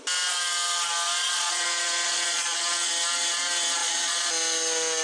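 Jigsaw mounted upside down under a homemade saw table, starting abruptly just after the start and running with a steady whine while its reciprocating blade cuts through a wooden board. The pitch dips slightly about four and a half seconds in.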